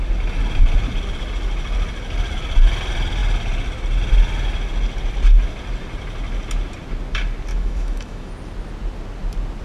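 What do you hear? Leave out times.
Motorcycle being ridden along a street: a low engine and road noise under a fluctuating wind rumble on the microphone.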